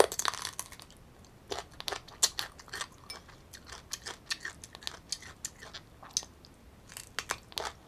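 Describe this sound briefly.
Crisp crunching and chewing of raw unripe green mango.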